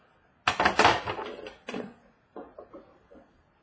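A trading-card box being opened by hand on a table: its lid is pulled off and the box handled. This gives a burst of scraping and knocking about a second in, then softer rustling.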